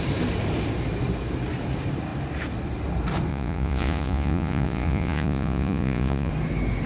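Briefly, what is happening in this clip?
Wind buffeting the microphone outdoors.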